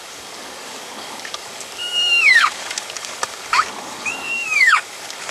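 Cow-elk mew calls: two high calls, each held briefly and then falling, a couple of seconds apart and starting about one and a half seconds in, with a short chirp between them.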